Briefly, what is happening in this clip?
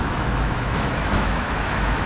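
City street traffic: a steady rumble of passing vehicles.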